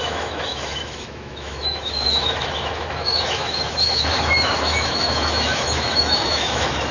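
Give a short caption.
Heavy construction machinery working: an engine running with a low rumble under a steady, high metallic squeal.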